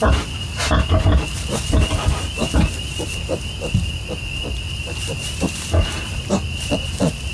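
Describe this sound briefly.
A sow and her newborn piglets grunting now and then, in short, scattered grunts, with straw rustling as a piglet moves through the bedding. A steady faint high whine runs underneath.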